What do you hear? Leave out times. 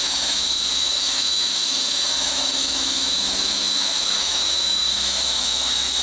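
Skyartec Wasp X3V flybarless RC helicopter hovering, its small brushless electric motor and rotors giving a steady high-pitched whine.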